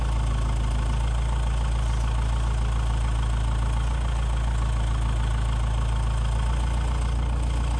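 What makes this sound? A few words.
chainsaw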